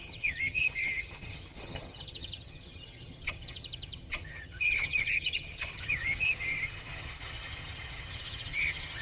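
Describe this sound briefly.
Small birds chirping throughout, with scattered sharp clicks of hand shears clipping a boxwood topiary.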